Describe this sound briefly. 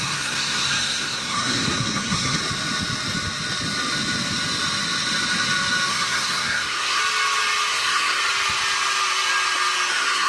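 Zip line trolley pulleys running along the steel cable with a steady high whine.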